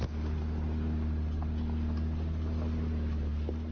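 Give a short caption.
A Jeep's engine and drivetrain running at low speed over a rough, narrow dirt trail, heard from inside the cab as a steady low hum and rumble.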